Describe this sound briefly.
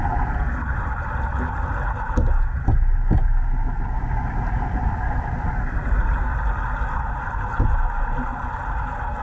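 Steady underwater rush and rumble of aerated water in a large aquarium tank, heard through a submerged camera.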